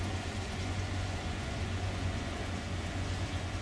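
Steady low hum with an even rushing hiss from a river cruise ship under way, heard from inside its cabin.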